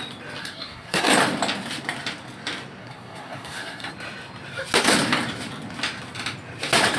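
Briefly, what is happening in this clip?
Boxing gloves punching a heavy bag.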